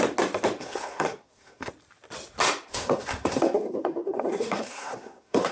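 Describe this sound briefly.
Hockey stick blade hitting pucks on a plastic dryland shooting tile.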